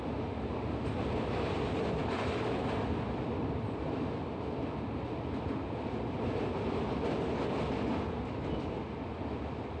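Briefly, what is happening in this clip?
A train running across a steel girder railway bridge, heard from on board.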